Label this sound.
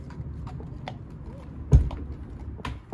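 horse hooves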